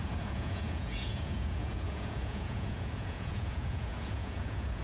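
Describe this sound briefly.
Freight train cars rolling past with a steady rumble of steel wheels on rail.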